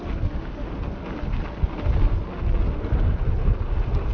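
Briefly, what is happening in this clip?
Wind buffeting the microphone over the rumble and rattle of a mountain bike riding down a dirt singletrack trail, uneven and continuous.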